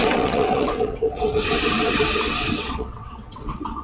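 A rushing hiss that swells about a second in, holds for roughly a second and a half, then fades.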